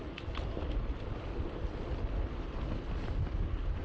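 Wind buffeting the microphone of a camera on a moving bicycle, a steady low rumble. Two short, sharp high sounds come about half a second in.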